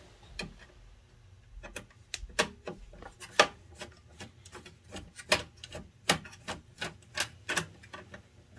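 Screwdriver turning a small screw out of a CD player's chassis: a run of faint, irregular clicks and ticks as the tip grips and the screw turns.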